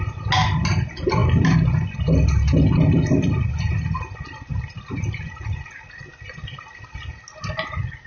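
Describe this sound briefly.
A steel ladle stirring mutton curry in a steel pot.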